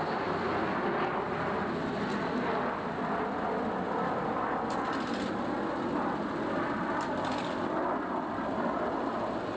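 A vehicle engine running steadily, with faint clicks a couple of times about halfway through.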